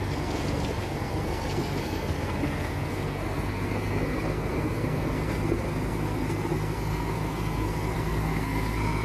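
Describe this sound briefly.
Mitsubishi BD2 small crawler bulldozer's diesel engine running steadily as the machine drives and pushes dirt, with a few sharp knocks.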